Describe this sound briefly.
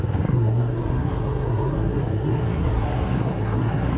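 ATV engine running steadily while riding a dirt trail, its pitch rising and falling a little with the throttle.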